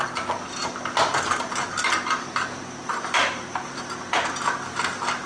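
A screwdriver unscrewing the two screws that hold the CPU fan cover inside a Dell Optiplex 745 desktop case: irregular clicks, scrapes and light metallic clinks, with a couple of louder knocks.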